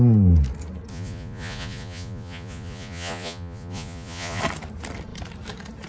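A brief low vocal murmur falling in pitch right at the start, then soccer trading cards being handled and flipped through: a run of light clicks, slides and crinkles of card and packaging.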